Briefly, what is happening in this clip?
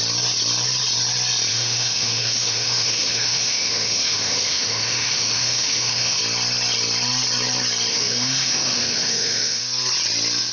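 Husqvarna 570 two-stroke chainsaw cutting timber, its engine rising and falling in pitch as the throttle and load change.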